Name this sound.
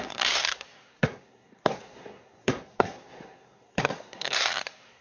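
fireworks cake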